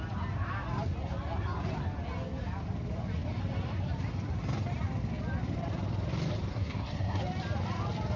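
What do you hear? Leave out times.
Busy market ambience: people talking over one another.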